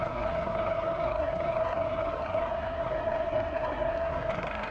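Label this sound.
tractor engine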